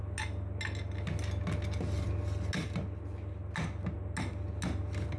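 Alexandrine parakeet knocking a small plastic chain toy held in its beak against a hand mirror and the tabletop: a dozen or so sharp, irregular clicks and clinks.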